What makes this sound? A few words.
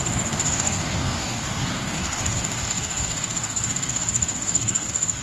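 insects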